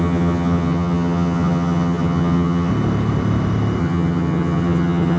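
2014 Suzuki V-Strom 1000 motorcycle's V-twin engine running steadily while cruising at an even speed.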